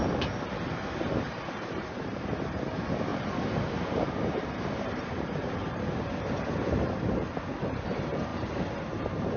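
Heavy earthmoving machinery's diesel engine running steadily, with a faint high whine that wavers in pitch above it.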